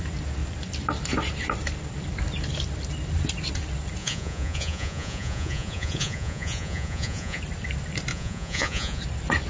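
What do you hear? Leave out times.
A kitchen knife slicing through raw chicken breast on a wooden chopping board, with scattered sharp taps as the blade meets the board, sometimes a few in quick succession, over a steady low background rumble.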